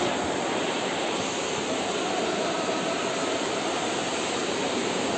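Steady wash of indoor pool-hall noise, with water splashing from water polo players swimming.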